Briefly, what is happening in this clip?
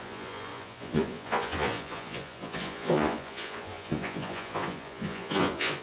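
Irregular footsteps and scuffs on a floor littered with debris and fallen plaster, with a few sharper knocks.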